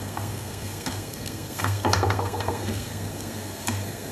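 Bread slices frying in garlic butter in a nonstick pan with a light sizzle. A metal slotted spatula presses and scrapes against the pan, giving several short knocks and scrapes, over a steady low hum.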